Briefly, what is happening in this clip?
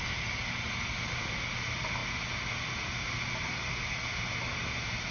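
TIG welding arc running steadily on a pipe joint during the hot pass at about 150–160 amps: an even hiss with a low electrical hum underneath.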